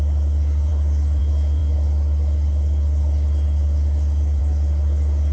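Subwoofer playing a steady, deep low-frequency tone that shakes the water sitting on its cone into standing-wave ripple patterns.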